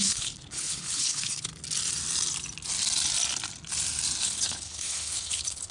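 Crunching and clinking of broken seashells and beach pebbles being disturbed, in repeated crunches a little under one a second.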